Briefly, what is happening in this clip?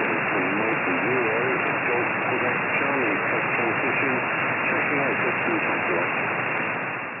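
Single-sideband voice received off the QO-100 satellite's downlink on a Flex 6600 software-defined radio.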